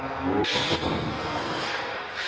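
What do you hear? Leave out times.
Radio-controlled monster truck running over wooden ramps on a concrete floor: motor and tyre noise, broken by a few sharp knocks as it hits and lands off the ramps.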